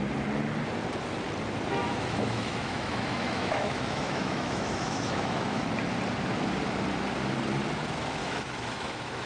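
Outdoor traffic noise: motor vehicle engines running close by over a steady wash of road traffic.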